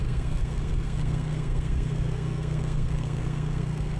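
Honda motorcycle engine running steadily while being ridden at low speed, heard from the rider's seat as a continuous low hum.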